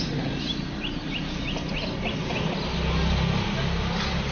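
Small birds chirping: a run of short, quick falling chirps, several a second, over a faint steady low hum.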